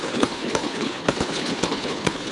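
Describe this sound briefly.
Fireworks going off in rapid succession.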